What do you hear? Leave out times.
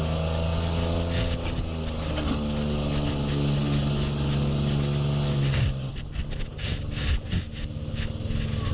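Off-road buggy engine running under load, its pitch climbing, holding and dropping several times as it accelerates and eases off. A constant rattle and clatter of loose parts runs alongside it.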